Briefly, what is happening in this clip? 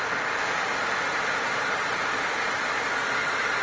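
Norfolk Southern autorack freight train rolling past, a loud steady noise of steel wheels running on the rails.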